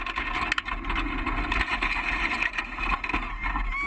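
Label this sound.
kart engine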